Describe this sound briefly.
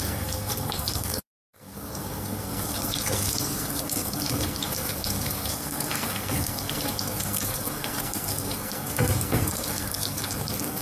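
Breaded potato balls deep-frying in hot oil in a pot: a steady sizzle full of fine crackles.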